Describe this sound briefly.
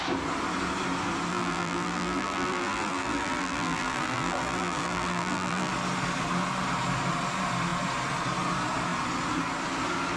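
A few light clicks and knocks.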